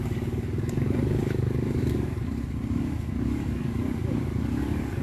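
Small motorcycle engine running at low speed through mud, its note coming in uneven pulses.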